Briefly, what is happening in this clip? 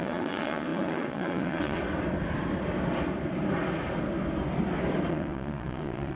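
Boeing 737-900's twin CFM56-7B turbofan engines at takeoff thrust as the jet climbs away after liftoff: a loud, steady jet roar.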